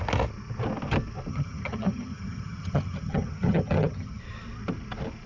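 Sharp knocks and clunks of gear being handled against a small metal boat's hull: a quick cluster at the start, scattered single knocks, a louder pair about three and a half seconds in and one more near the end.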